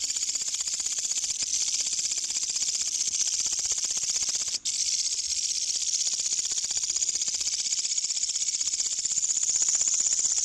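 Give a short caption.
Katydid stridulating.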